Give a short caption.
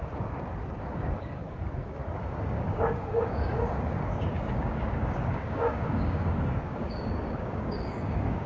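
Outdoor ambience with a low steady rumble.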